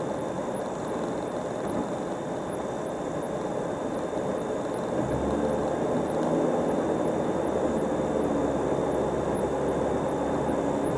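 A car driving along a highway: steady tyre and engine noise, with a low rumble that gets louder about five seconds in.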